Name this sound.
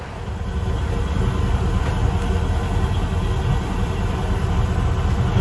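diesel engine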